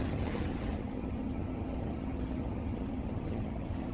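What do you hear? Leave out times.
Inside an ADL Dart SLF single-deck bus under way.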